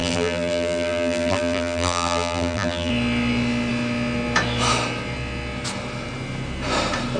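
Steady low electrical hum, like mains hum, with a few brief soft swishes over it.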